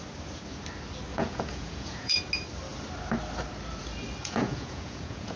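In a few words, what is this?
fork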